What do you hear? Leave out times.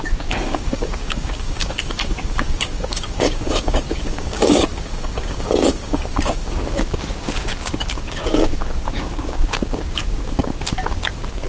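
Close-miked eating of boiled eggs in soy sauce: wet chewing and mouth sounds, with irregular clicks of a metal spoon against the ceramic bowl.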